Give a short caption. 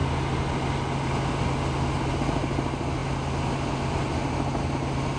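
Helicopter in flight heard from inside the cabin: steady engine and rotor noise.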